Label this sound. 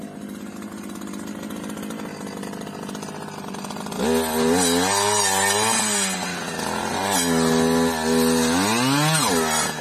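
brushcutter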